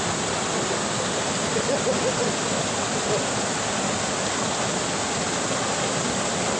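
Steady rush of a small waterfall pouring into a rock pool, with a brief voice about one and a half seconds in.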